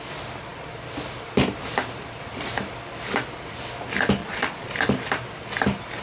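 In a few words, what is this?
PVC pipe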